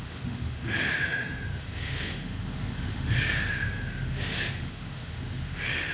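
A man breathing hard and rhythmically through push-up repetitions, one faint breath about every second and a half.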